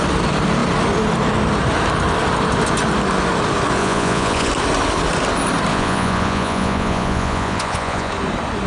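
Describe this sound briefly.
Steady traffic and road noise heard while moving along a city street.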